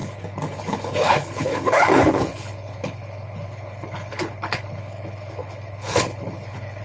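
Large cardboard box being handled and slid across a desk: cardboard scraping and rubbing, loudest about one to two seconds in, with a few short knocks later as it is set on end.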